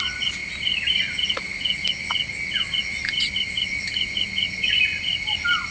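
Crickets and other insects calling steadily: a continuous high buzz with a short chirp repeating about three times a second. A few brief bird calls come in now and then.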